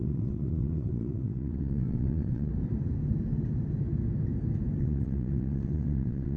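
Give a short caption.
Steady cabin roar inside an Airbus A330-900neo airliner in descent, the engine and airflow noise heard from a window seat over the wing.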